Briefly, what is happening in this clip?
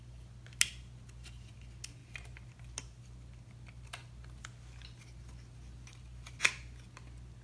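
Scattered, irregular plastic clicks and knocks from a Yunteng VCT-668 video tripod's pan head and quick-release plate being handled and worked by hand, about a dozen sharp clicks spread out, over a steady low hum.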